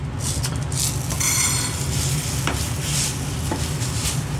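Dry sodium hydroxide drain-cleaner granules pouring from a plastic bottle into a glass bowl, a grainy hiss with a couple of sharp clicks near the middle.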